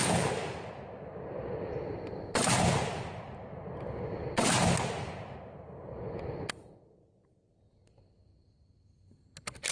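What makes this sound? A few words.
rifle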